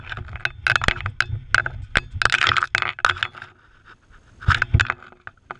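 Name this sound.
dog movement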